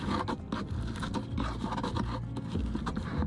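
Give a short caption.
Wooden pestle grinding pine nuts into a garlic and salt paste in a wooden mortar, twisted round in a circular motion: repeated rough scraping strokes with small clicks.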